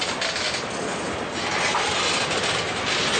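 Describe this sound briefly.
Freight train cars (tank cars, covered hoppers and gondolas) rolling past, steel wheels clicking over rail joints amid a steady rushing rumble.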